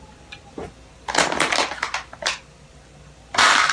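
Plastic packaging crinkling as it is handled: a rustle of just under a second about a second in, a brief one midway, and another near the end.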